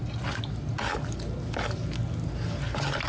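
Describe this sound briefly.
A fork stirring melon strips through evaporated milk in a plastic bowl: irregular wet squelches and light clicks.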